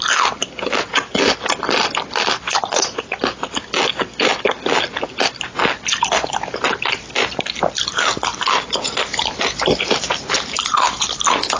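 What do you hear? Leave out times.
Close-miked chewing of a mouthful of noodles: a continuous run of small wet smacks and clicks from the mouth.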